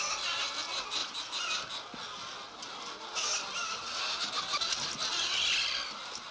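A flock of chickens squawking and clucking together, a busy overlapping chatter of many birds.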